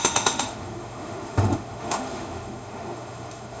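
Metal spoon tapped against a stainless steel skillet to knock off solid coconut oil, a fast run of light clicks at the start. About one and a half seconds in comes a single dull thump, then a lighter click.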